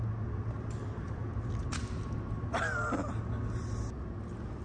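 A steady low rumble with a constant hum, a sharp knock about two seconds in, and a short high wavering cry about three seconds in; the hum drops away about four seconds in.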